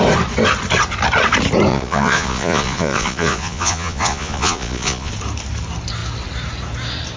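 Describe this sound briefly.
Bouvier des Flandres puppy making her happy noises as she runs flat out.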